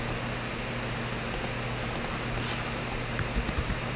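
Scattered clicks of a computer keyboard and mouse. There is a quick run of about five clicks around the middle and a sharper one near the end, over a faint steady hum and hiss.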